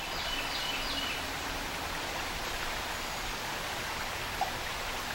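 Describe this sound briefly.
Shallow creek water running steadily over a rocky riffle.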